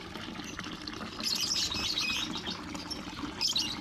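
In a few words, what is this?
lovebird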